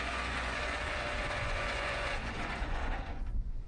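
Starter motor cranking a 1950s Ford flathead engine with its spark plugs out, spinning it over with a steady whir that stops about two and a half seconds in; a few light clunks follow. The engine turns over freely, a good sign after its starter and terminals were cleaned.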